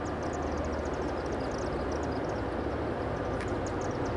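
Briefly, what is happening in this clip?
Maryland Midland EMD GP38-3 diesel locomotives approaching with a freight train, their engine rumble and rail noise growing steadily louder.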